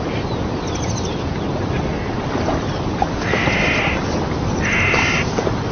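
Two short, buzzy animal calls about a second and a half apart over a faint outdoor background, with a few faint high chirps.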